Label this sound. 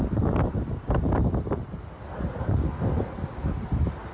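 airliner cabin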